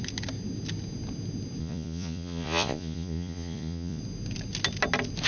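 Metal clinking of fishing pliers, lip gripper and lure hooks as a plug is worked free from a pike's mouth, a few sharp clicks about halfway and near the end, over a steady low rumble.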